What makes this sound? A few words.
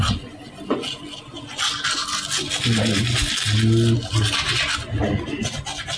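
toothbrush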